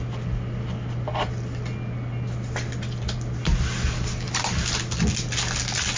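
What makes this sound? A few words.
card pack wrapper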